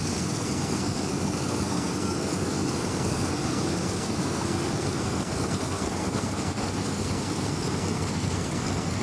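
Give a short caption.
Dasmesh 9100 self-propelled combine harvester running under load while cutting and threshing wheat: a loud, steady drone of engine and threshing machinery.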